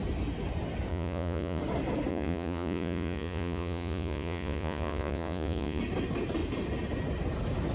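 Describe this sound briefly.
Freight train cars (covered hoppers, tank cars and boxcars) rolling past close by, their steel wheels on the rails making a steady, loud rumble that swells and eases slightly as the cars go by.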